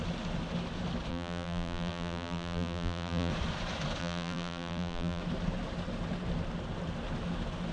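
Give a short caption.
Concrete mixer truck's engine running steadily while wet concrete pours from the truck's chute into a steel hopper.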